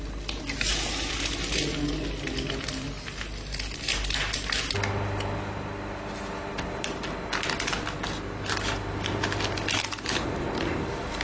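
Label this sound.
plastic packets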